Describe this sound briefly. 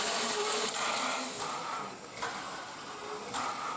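Er-class steam locomotive hissing steam.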